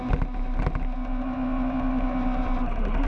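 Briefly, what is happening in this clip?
A racing engine held at high revs on a track. Its note stays steady and high, drifting slowly up and down in pitch, with a low rumble underneath and a few sharp clicks.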